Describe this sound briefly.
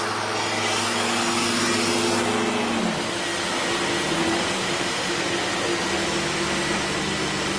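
Lux D790 Royal canister vacuum cleaner's 1150 W motor running steadily on maximum suction as its floor nozzle is pushed over thick carpet.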